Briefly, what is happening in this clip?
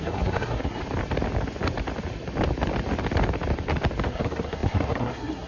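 Indian Railways passenger coach running on the rails, heard from the open doorway.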